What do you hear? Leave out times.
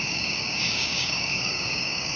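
Crickets chirping.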